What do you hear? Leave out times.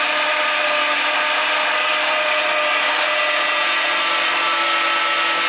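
Electric meat grinder running steadily with a whining hum while grinding chunks of raw venison, its pitch shifting slightly as meat feeds through the auger.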